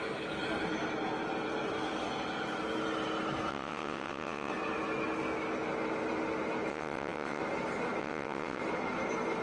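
Model train running on an expo layout: a steady rolling hum with a couple of held tones.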